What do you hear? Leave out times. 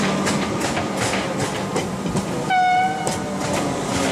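A Comeng electric suburban train approaching and passing close by, its wheels clicking over the rail joints and points.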